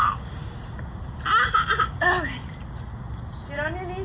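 A child's high-pitched squeal, falling in pitch, right at the start, then two short bursts of high giggling about one and a half and two and a quarter seconds in.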